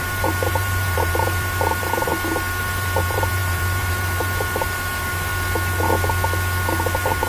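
Room tone: a steady low hum, with faint irregular ticking over it.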